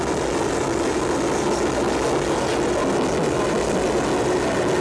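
Steady running rumble of a moving passenger carriage, heard from inside, with a faint constant hum beneath it.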